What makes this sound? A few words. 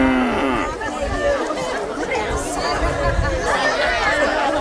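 cow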